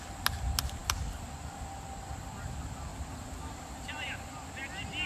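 Distant calls and shouts of players and spectators on a soccer field, coming in from about three and a half seconds in, over a steady low rumble. A few sharp clicks sound near the start and one more near the end.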